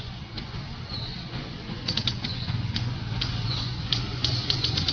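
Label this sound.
clicks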